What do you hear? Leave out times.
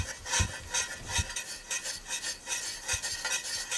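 Beads poured from a small plastic jar into a metal heart-shaped baking tin: a dense clattering patter of beads hitting and rattling in the tin.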